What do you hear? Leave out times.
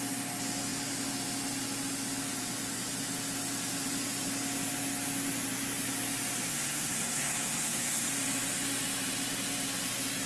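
Steady hum and hiss of a Haas VF-6 CNC vertical machining centre running.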